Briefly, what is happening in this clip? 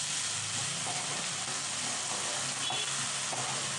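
Cauliflower and green capsicum sizzling as they stir-fry in a nonstick wok, with a spatula scraping and clicking against the pan all through.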